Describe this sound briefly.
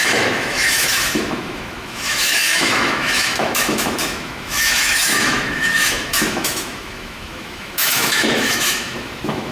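Saber fencing drill: two fencers' blades meeting in thrust and parry.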